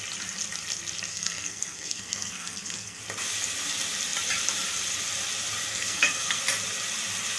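Onions, green chillies and ginger-garlic paste sizzling in hot oil and ghee in an aluminium pressure cooker. The ladle clicks against the pot a few times. The sizzle gets louder about three and a half seconds in.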